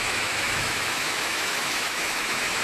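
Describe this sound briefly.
Heavy rain pouring steadily onto a flooded paved lane, with rainwater streaming across the ground.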